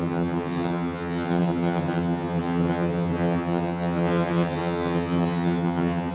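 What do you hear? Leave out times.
The 696-ton car ferry Daiichi Kokusai Maru's engines drone steadily as it manoeuvres in the harbour, with strong wind buffeting the microphone.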